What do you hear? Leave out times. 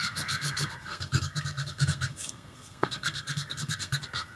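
Colored pencils shading on paper on a clipboard: faint, rapid back-and-forth scratching strokes that pause now and then, with a few light ticks.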